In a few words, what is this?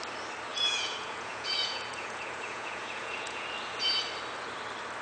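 bird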